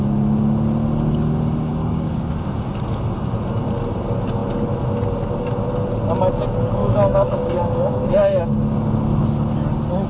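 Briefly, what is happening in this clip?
Mercedes-AMG C63's engine heard from inside the cabin under hard acceleration on track.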